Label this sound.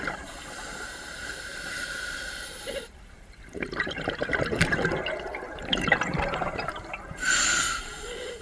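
scuba regulator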